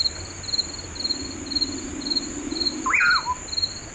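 Night insects: a cricket chirping about twice a second over a steady high trill, with one short bird call about three seconds in.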